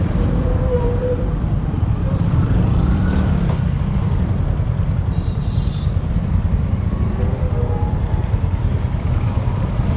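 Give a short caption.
Steady motor-vehicle and road-traffic rumble.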